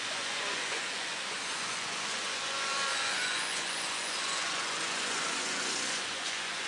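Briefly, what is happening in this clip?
Steady urban street noise with road traffic passing, an even din without clear breaks.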